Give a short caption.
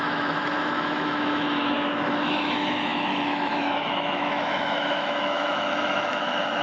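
Electric motors and hydraulic pump of radio-controlled construction models whining steadily, with some whines gliding up and down in pitch as the machines move.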